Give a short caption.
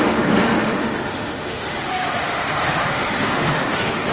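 Vegetable processing line machinery running, with its stainless mesh-belt conveyor carrying cauliflower florets.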